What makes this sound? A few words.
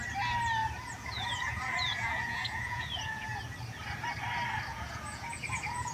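rooster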